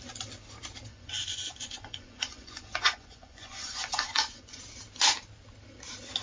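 Hands handling a holster and its instruction sheet: light rustling and scraping, a few short clicks, and one sharp click about five seconds in, the loudest sound.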